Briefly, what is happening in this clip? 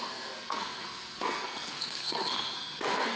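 Tennis rally on an indoor court.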